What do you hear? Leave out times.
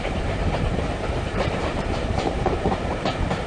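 Heritage railway carriage running along the line, a steady rumble of wheels and running gear with frequent clicks of the wheels over the rails, heard from a carriage window.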